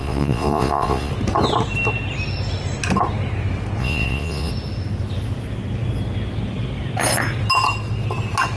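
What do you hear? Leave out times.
Kitchen prep sounds: spoons and measuring cups clinking and tapping against glass and ceramic mixing bowls, a scattered series of separate clinks and knocks.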